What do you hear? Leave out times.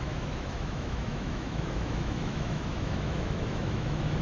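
Steady rushing noise of wind on the camera microphone, mixed with the hum of busy road traffic.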